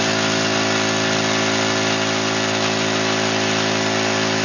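Small engine of a test suction dredge running steadily at a constant speed, driving the dredge's water flow, with a steady hum and an even rushing noise over it.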